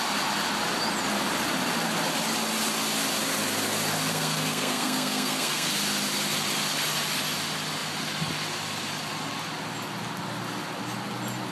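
Background street traffic: a steady hiss with a vehicle engine hum that swells about three and a half to four and a half seconds in and fades. A single brief knock about eight seconds in.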